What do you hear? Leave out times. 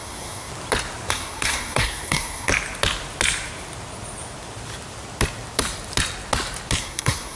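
A small blade chopping into the base of a thin standing sapling.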